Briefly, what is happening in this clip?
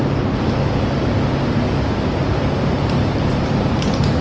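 Steady mechanical hum and hiss.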